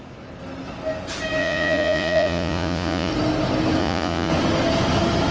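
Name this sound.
diesel shunter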